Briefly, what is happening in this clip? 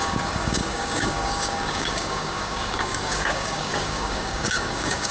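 Fork-type hand soil loosener ('miracle shovel') being worked through garden soil: irregular sharp clicks and scrapes from its metal tines as it levers up earth and couch-grass roots, over a faint steady hum.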